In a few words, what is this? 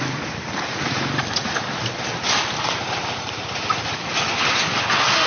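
leaf rustling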